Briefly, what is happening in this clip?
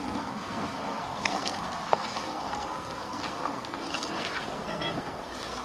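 Canoe paddles dipping and splashing in calm river water, a steady wash of moving water with small scattered splashes and knocks.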